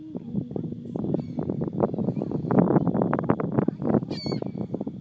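Dense rustling and crackling on a phone microphone held close, with one high, wavering gull call about four seconds in.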